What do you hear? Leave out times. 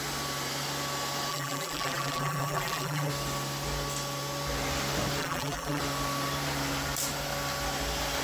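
Neato D7 robot vacuum cleaner running on a hardwood floor.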